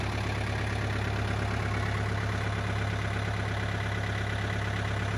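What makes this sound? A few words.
tractor engine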